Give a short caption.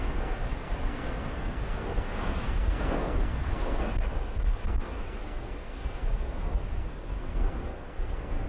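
Jet engines of an Iberia Airbus A320-family airliner running at takeoff power as it lifts off and climbs out, a continuous roar.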